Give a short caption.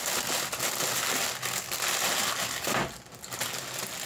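Plastic pastry wrapper crinkling and crumpling as it is handled, with a few sharper crackles.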